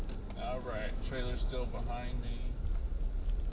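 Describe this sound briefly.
Steady low rumble of a Ford F-350 pickup driving, engine and road noise heard from inside the cab.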